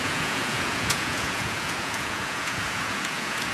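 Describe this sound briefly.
Dry coconut husk fibres being torn and pulled apart by hand.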